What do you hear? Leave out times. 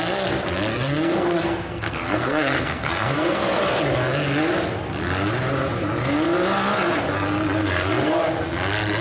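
Rock bouncer buggy's engine revving hard on a steep dirt-and-rock hill climb, its pitch rising and falling again and again as the throttle is worked.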